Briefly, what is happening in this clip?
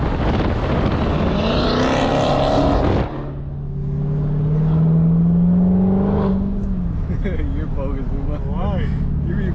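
Dodge Charger SRT's V8 engine accelerating hard, heard from inside the cabin.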